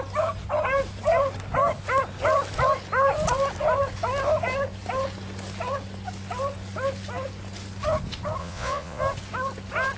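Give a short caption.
Beagles baying on a rabbit track.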